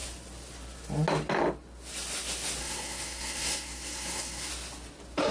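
Chopsticks and a spoon clicking and scraping against bowls and plastic takeout containers while eating. There is a louder clatter about a second in and another near the end.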